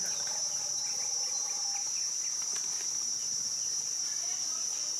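Steady insect chorus: one unbroken, shrill high-pitched drone that holds at an even level, with a few faint short calls in the background.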